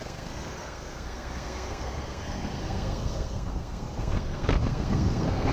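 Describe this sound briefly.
Yamaha XTZ Crosser 150 motorcycle being ridden, its single-cylinder engine running under wind rushing over the microphone.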